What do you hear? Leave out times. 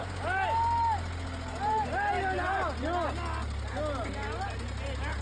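Farmtrac Champion tractor's diesel engine running steadily under load as it hauls an empty trolley up out of a sand pit.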